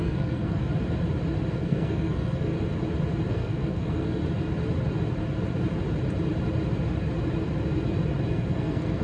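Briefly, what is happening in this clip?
Boeing 777-300ER's GE90-115B turbofans at climb power, heard inside the cabin over the wing: a deep, even noise with a faint steady whine above it.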